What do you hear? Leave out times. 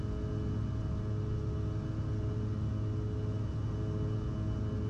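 Cabin sound of a CRJ-700's rear-mounted GE CF34 turbofans running at takeoff thrust through liftoff and initial climb: a loud, steady deep rumble under a buzzsaw of many steady fan tones.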